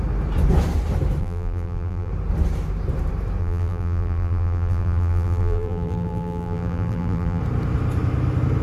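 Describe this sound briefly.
Dennis Trident double-decker bus driving, heard from the upper deck.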